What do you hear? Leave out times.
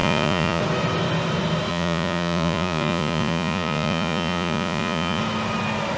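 Case IH Magnum 220 tractor's 6.7-litre six-cylinder turbo diesel engine running.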